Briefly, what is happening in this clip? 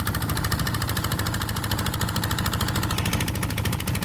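A wooden fishing boat's inboard engine running steadily while under way, a low even thrum with no change in speed.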